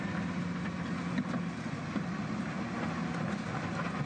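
Diesel engine of a DISD SD300N wheel loader running steadily, with a constant low hum, as the loader works its bucket through a pile of broken rock.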